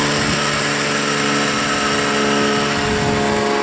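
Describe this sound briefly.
Ryobi CS1800 18-volt cordless chainsaw with a 10-inch bar cutting into a tree stump.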